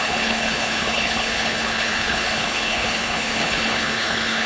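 Heat gun running steadily, its fan blowing with a constant high whine and a low hum, while it shrinks black heat-shrink tubing over a microphone cable's new 3.5 mm jack.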